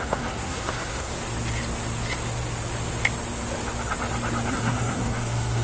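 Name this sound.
electric reel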